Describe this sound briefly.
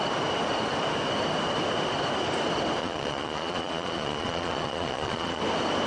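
Steady outdoor night ambience.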